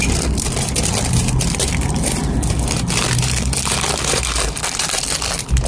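Clear plastic packaging crinkling and rustling in a continuous run of small crackles as hands work a rolled diamond-painting canvas out of its bag.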